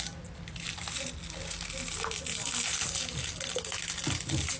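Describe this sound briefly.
Special-effects prosthetic makeup being peeled off the skin of the face.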